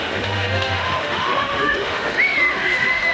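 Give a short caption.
Pitchside sound of a women's football match in play: many voices of players and spectators shouting and calling out, overlapping without pause.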